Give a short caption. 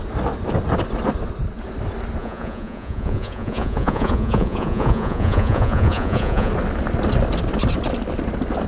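Mountain bike riding a downhill dirt trail, heard from a GoPro. The tyres rumble over the ground, and the bike clatters with many quick clicks and knocks over the bumps.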